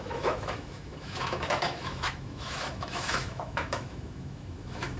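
Cardboard product box and its packaging being handled: scattered light knocks and scrapes, with a longer rustle about three seconds in.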